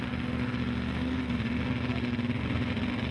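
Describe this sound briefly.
Top Fuel drag motorcycle's engine idling steadily and loud.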